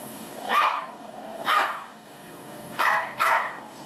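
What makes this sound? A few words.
dog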